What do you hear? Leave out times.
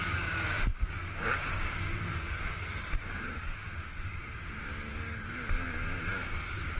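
KTM 200 EXC two-stroke single-cylinder dirt bike engine revving up and falling off repeatedly as it is ridden around a motocross track, heard from a helmet-mounted camera.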